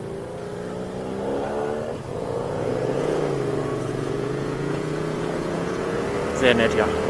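Yamaha MT-07 parallel-twin engine running on the move. Its revs dip about two and a half to three and a half seconds in, then climb steadily as the bike accelerates, over a steady rush of wind.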